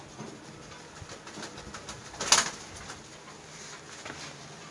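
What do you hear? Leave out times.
Domestic pigeons cooing softly in a small room.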